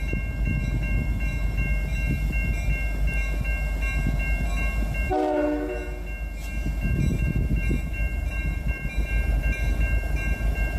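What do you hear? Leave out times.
Approaching freight train led by an EMD SD75I diesel locomotive: a steady diesel rumble with the locomotive bell ringing throughout.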